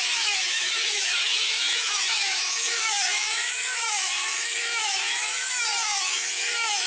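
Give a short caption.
Several F2C team-race model aircraft running their 2.5 cc diesel engines at full speed together, a high, buzzing whine whose pitch rises and falls over and over as the models lap the circle.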